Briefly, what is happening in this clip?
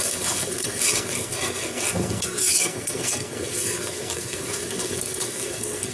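Hot oil sizzling steadily in a black iron karai as food deep-fries, with a spatula stirring it and knocking and scraping against the pan now and then. The sharpest knock comes late on.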